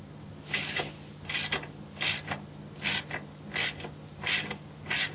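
Socket ratchet wrench worked back and forth on a motorcycle frame bolt, a short burst of pawl clicks on each return stroke, about one stroke every three-quarters of a second.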